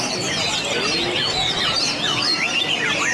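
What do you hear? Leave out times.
Many caged songbirds singing at once: a dense chorus of overlapping chirps, whistles and quick trills.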